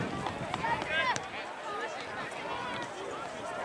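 Several voices shouting and calling out across an outdoor youth soccer field during play, the loudest calls about a second in, with a few sharp knocks among them.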